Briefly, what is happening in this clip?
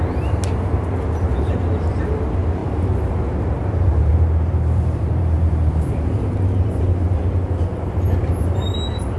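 Steady low rumble of outdoor background noise, with a hiss above it.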